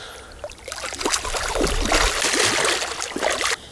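Water splashing and dripping as a hooked catfish is brought up out of the river and landed, in an irregular run of splashes over about three seconds, with one sharp knock near the middle.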